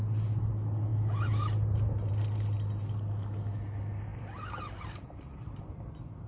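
A low, steady engine hum that fades away about halfway through, with a few faint light clicks.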